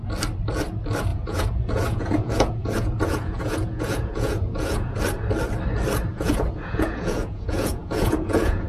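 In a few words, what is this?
scrub brush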